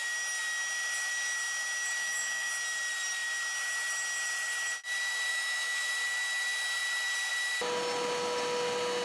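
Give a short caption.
Small woodworking router under a router table switched on with a couple of clicks and spinning up to a steady high whine.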